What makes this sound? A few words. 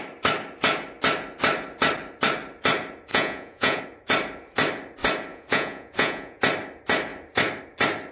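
hammer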